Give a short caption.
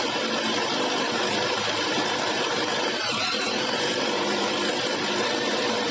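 Mollar HD-826 rotary hammer drill running steadily under load, its 65 mm hollow core bit cutting a hole into a masonry wall. The tool is held at an even, unforced pace.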